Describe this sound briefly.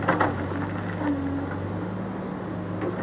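CASE backhoe loader's diesel engine running steadily under load as its backhoe bucket digs into a bed of loose stones, with sharp clacks and clatter of rocks knocking against the bucket and each other, coming in bunches over and over.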